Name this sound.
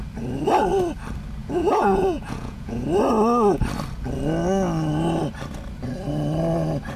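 dog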